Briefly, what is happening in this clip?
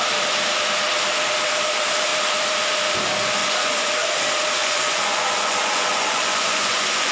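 Steady running noise of workshop machinery with a constant hum.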